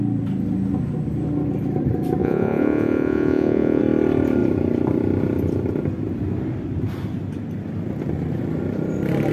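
An engine, likely a motorcycle, runs continuously with its pitch and loudness rising and falling, swelling about one and a half seconds in and again near the end. A few sharp clicks of metal on metal come through.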